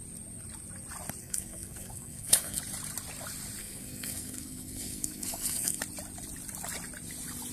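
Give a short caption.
Water sloshing and trickling around a person wading in a shallow channel and working a sunken cast net with his hands, ending with the net being lifted out of the water.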